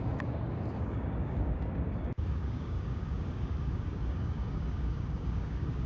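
Steady low rumble of distant road traffic, dropping out for an instant about two and a half seconds in.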